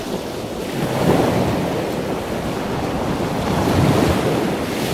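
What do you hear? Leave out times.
Wind buffeting the microphone.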